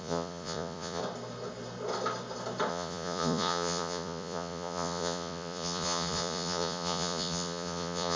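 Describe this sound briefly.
Paper rustling with irregular knocks and clicks close to a microphone as a paper envelope or card is opened and handled at a podium, over a steady low hum.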